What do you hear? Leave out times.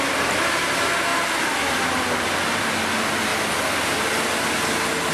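Tigercat 610E forestry skidder's diesel engine running under load as the machine crawls down a steep muddy bank, its pitch slowly rising and falling.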